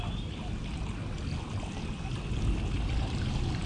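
Water lapping at a fishing kayak's hull with a steady low rumble of wind on the microphone, and a few faint high whistle-like calls.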